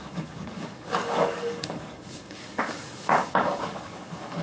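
Chalk writing on a blackboard: a few sharp taps of the chalk against the board with faint scratchy strokes between them.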